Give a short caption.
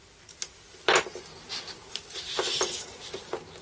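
A contour-cut sheet of T-shirt transfer paper being picked at and peeled by hand: scattered paper crackles and rustles with small clicks.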